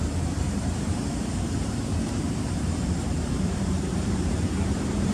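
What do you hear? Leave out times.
The SW20 Toyota MR2's turbocharged 3S four-cylinder engine idling steadily, under an even rushing noise.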